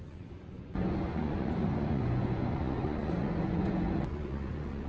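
Steady drone of a MARC commuter train standing at a station platform, with a low, even hum. It starts abruptly about a second in and drops to a quieter hum near the end.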